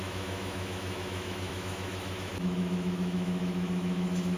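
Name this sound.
hum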